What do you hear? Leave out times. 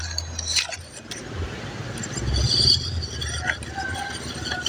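MN99S 1/12-scale RC rock crawler driving through a shallow, rocky river: its small electric motor and gears running in stop-start spells, with water splashing and tyres knocking and scraping on stones.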